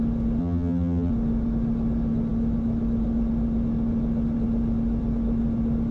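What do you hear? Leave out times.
Light helicopter's engine and rotor running steadily on the ground, heard from inside the cockpit: an even drone with one strong constant hum.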